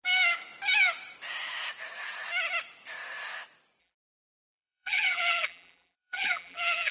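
Budgerigar chattering, wavering chirps mixed with scratchy chatter for about three and a half seconds. After a short silence, a cockatoo gives a run of short, wavering screeches.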